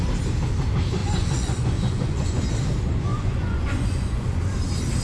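Double-stack intermodal freight train's loaded well cars rolling past close by: a steady heavy rumble of steel wheels on rail, with a few faint short high squeaks.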